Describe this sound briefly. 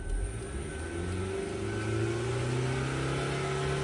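Kia Sportage 2.0-litre turbo diesel engine revved in Park, heard from inside the cabin.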